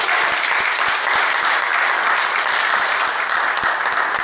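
A church congregation applauding, many hands clapping together, easing off near the end.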